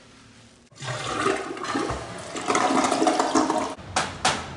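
Portable toilet flushing: a loud, gurgling rush of water for about three seconds, starting about a second in. Two sharp clicks or knocks follow near the end.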